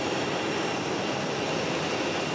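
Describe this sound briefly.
Jet airliner engines running.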